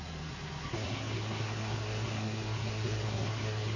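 Engine of a two-wheel-drive GMC Sierra pickup idling, then about a second in it rises to a higher, steady rev and holds there as the truck is driven under throttle on the sandy slope. The attempt is failing: the truck is only two-wheel drive.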